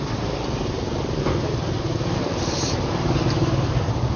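Steady low engine rumble, swelling slightly around the middle.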